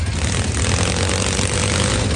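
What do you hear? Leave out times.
Engines of demolition-derby vans, trucks and SUVs running and revving in the arena: a steady low engine drone that rises and falls with the revs.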